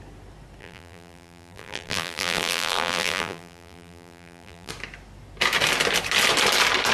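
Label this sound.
plastic bag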